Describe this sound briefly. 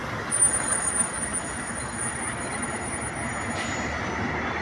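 Heavy trucks driving past on a city street, including a garbage truck and grain trucks towing trailers.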